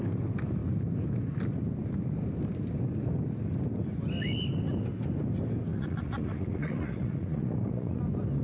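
Wind buffeting the camcorder microphone, a steady low rumble that covers the field, with faint distant shouts from the players and a brief high shrill sound about four and a half seconds in.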